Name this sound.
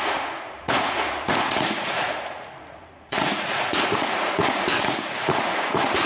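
gunshot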